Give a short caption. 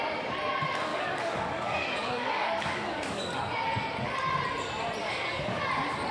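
Basketball game sound in a gymnasium: a ball dribbled on the hardwood court with repeated bounces, under continuous chatter and calls from the crowd and players, echoing in the hall.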